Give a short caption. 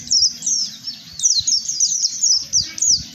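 White-eye (pleci) singing a fast, unbroken run of high twittering chirps.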